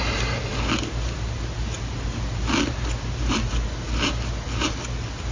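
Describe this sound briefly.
Felting needle tool stabbing a wool bead down into a rice-filled burlap felting pad, making faint, short scratchy crunches.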